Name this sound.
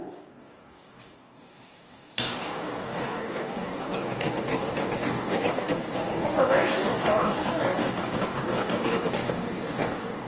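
torch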